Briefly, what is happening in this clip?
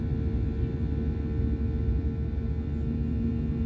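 Jet engine drone and airflow noise heard inside the cabin of a Ryanair Boeing 737 in flight: a steady low rumble with a constant hum.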